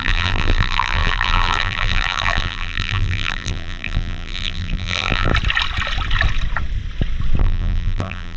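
Shallow seawater splashing and sloshing as hands work a speared octopus in it, with scattered small clicks and knocks.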